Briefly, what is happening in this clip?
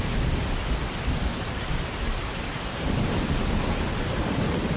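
Heavy rain falling steadily, with low rolls of thunder that swell and fade several times.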